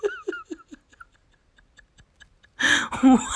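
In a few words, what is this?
laughter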